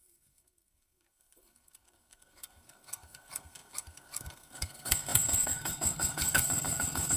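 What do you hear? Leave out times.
ZT155 two-wheel walking tractor's single-cylinder diesel engine being started.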